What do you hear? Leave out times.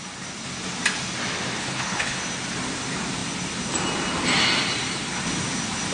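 Steady machinery hum in a factory hall.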